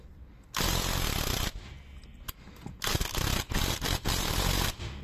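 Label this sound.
impact wrench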